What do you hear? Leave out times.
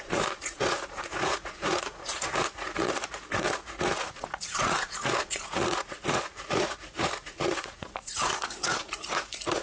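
Close-up crunching and chewing of ice coated in matcha milk powder: a rapid run of sharp, brittle crunches as the ice is bitten and ground between the teeth.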